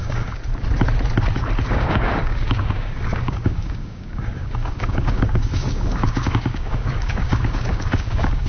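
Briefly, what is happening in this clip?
Mountain bike descending a rough singletrail: tyres knocking over rocks and roots, with the bike rattling in rapid, uneven clatters over a constant wind rumble on the camera microphone.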